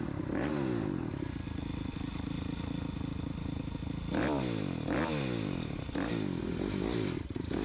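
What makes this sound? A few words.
motorcycle engine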